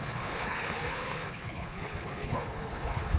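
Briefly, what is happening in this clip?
FPV quadcopter's motors and propellers buzzing, the pitch rising and falling as the throttle changes.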